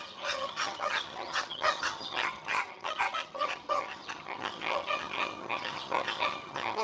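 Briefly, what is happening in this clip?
A flock of flamingos calling: a constant din of short, overlapping honks.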